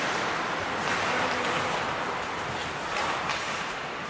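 Ice hockey play in an indoor rink: a steady scraping hiss of skate blades on the ice, with several sharp clacks of sticks and puck.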